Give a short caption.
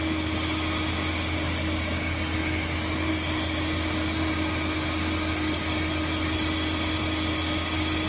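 Steady low hum of a powered-up Mazak Integrex 200-II SY CNC lathe.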